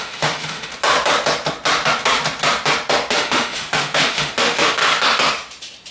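Rapid, repeated strikes of a metal kitchen utensil into raw beef pot roast in a metal roasting pan, about five a second, stopping near the end.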